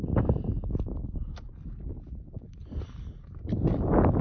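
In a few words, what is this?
footsteps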